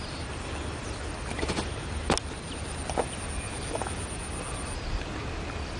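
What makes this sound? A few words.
ambience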